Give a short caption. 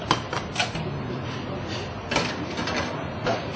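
A metal utensil stirring vegetables in a saucepan, knocking and clinking irregularly against the pan's sides.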